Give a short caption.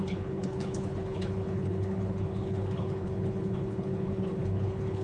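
A steady mechanical hum with a few faint light taps and ticks, from a plastic jar being shaken and handled over a steel bowl.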